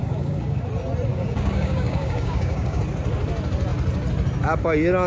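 Background chatter of many voices over a steady low rumble, with a man's voice starting up close near the end.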